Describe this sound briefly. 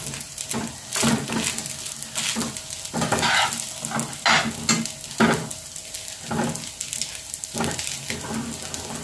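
Rice frying in a frying pan on a gas hob, stirred and scraped with a spatula: a run of scrapes and taps.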